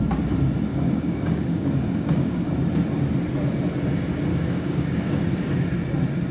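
Snack pellet extrusion line running: a steady, loud mechanical rumble with a few sharp ticks in the first half.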